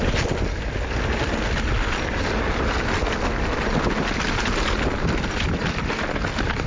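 Mountain bike descending a rough dirt trail: a steady rush of wind on the microphone under a constant rattle and clatter of the bike and tyres over the ground.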